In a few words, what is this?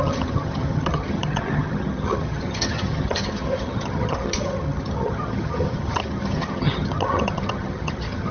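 clicks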